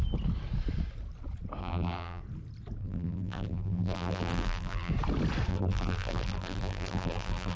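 Wind buffeting the microphone, with a run of small splashes, knocks and crackles starting about three and a half seconds in.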